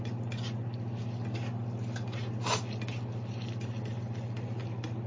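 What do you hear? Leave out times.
Slotted spatula stirring ground chicken in sauce in a cast iron skillet.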